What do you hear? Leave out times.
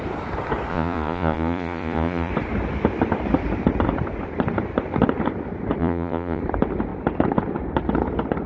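Aerial fireworks display: a dense, continuous string of bangs and crackles from shells bursting overhead.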